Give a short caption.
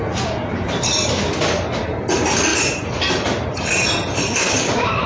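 A metal fork and spoon clink and scrape against a bowl of noodle soup while noodles are twirled and lifted.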